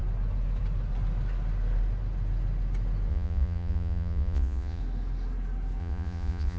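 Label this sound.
tractor engine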